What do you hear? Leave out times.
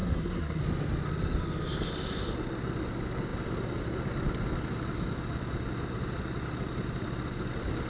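Motorcycle engine running steadily at low road speed.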